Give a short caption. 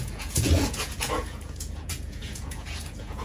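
Two dogs play-wrestling, panting and scuffling, with many short irregular clicks and knocks and a few brief low sounds between them.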